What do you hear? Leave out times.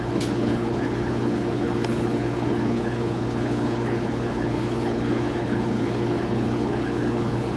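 Steady low hum of a motor or appliance, several even tones over a light hiss, with a couple of faint ticks.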